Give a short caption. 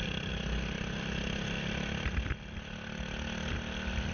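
Single-cylinder Briggs & Stratton LO206 four-stroke kart engine running at racing speed, heard from the driver's seat, its note rising and falling as the throttle comes off and back on through the turns of the oval.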